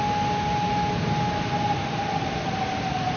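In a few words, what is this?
storm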